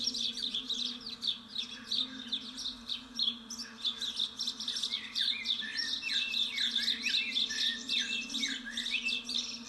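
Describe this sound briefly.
Small birds chirping and twittering busily, over a steady low buzz.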